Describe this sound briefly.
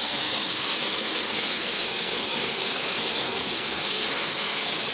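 Vegetable skewers frying in hot oil in a pan, a steady sizzle.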